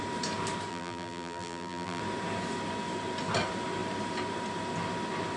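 Kitchen range hood fan running with a steady hum and a constant whine, with a few light clinks of cookware being handled at the stove.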